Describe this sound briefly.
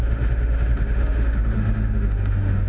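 Caterham Seven race car engine running hard at racing speed, recorded from the car's own open cockpit, its pitch stepping up and down several times as the driver brakes and shifts gears through the corners.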